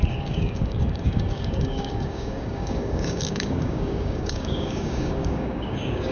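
A few light clicks and rattles from handling a battery analyzer's test cable and clamp leads, over a steady low background rumble.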